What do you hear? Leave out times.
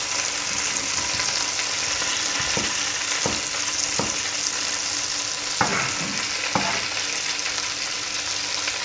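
Fresh bratwurst frying in rendered bacon fat in a stainless steel pot, a steady soft sizzle. A few faint knife taps on a wooden cutting board come through as onions are diced.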